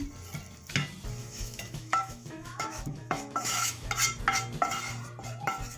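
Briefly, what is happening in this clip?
A spatula scraping and knocking against a frying pan as fried chicken pieces are tipped out onto a plate: a run of irregular scrapes and clatters, several of them ringing briefly.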